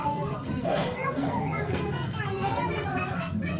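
Children's voices talking and calling, high-pitched, with a low steady hum underneath.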